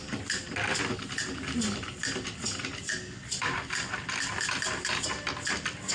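Small motorized Chubby Puppies toy's gear mechanism clicking in a steady run, about three clicks a second, as it runs on its plastic playset. A louder clatter of plastic sounds about a second in.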